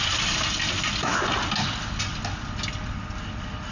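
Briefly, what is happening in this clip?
Long-reach demolition excavator tearing into a concrete building: crunching, cracking and clattering of breaking concrete and falling rubble.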